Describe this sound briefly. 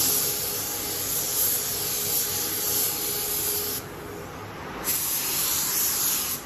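Gravity-feed spray gun hissing as it sprays paint in long passes, stopping briefly several times when the trigger is let go, over a steady low hum.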